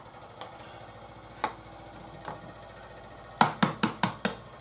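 Raw egg tapped against the edge of a wooden board to crack its shell: about five sharp knocks in quick succession near the end, after a few light clicks earlier on.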